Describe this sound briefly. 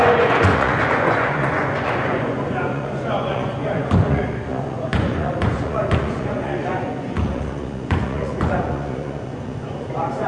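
Basketball game in an echoing gym: indistinct voices of players and spectators calling out in several stretches, over scattered thuds of the ball bouncing on the hardwood floor.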